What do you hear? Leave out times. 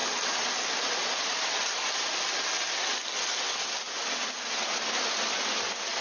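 Several tinplate toy electric trains running together on metal tubular track: a steady rattling rush of wheels and electric motors, with faint clicks over the rail joints.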